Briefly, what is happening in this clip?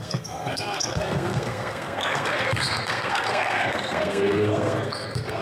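High school basketball game in a gym: the ball bouncing on the court among many short knocks, amid players' and spectators' voices and shouts.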